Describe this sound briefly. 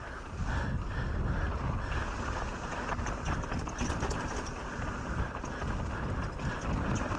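Wind rushing over a bike-mounted or helmet microphone with a heavy rumble, as a downhill mountain bike descends at speed, and frequent small clatters from the bike over rough ground.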